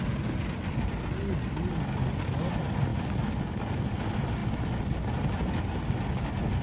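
Heavy rain drumming on a car's roof and windscreen, a dense, steady rush heard from inside the car.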